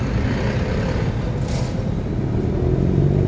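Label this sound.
vehicle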